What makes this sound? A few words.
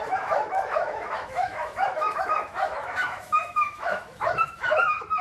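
dogs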